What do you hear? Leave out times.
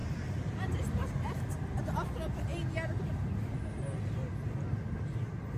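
City street ambience with a low traffic rumble.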